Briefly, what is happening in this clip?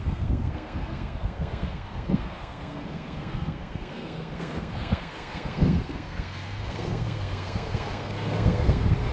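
Wind buffeting the microphone over a large electric RC boat, running on 12S batteries, out on the water.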